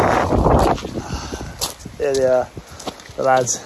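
Wind buffeting the camera microphone for about the first second, followed by a man's voice speaking two short phrases.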